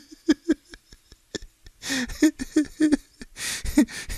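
A man laughing in short, quick bursts: three at first, then a run of several more about two seconds in.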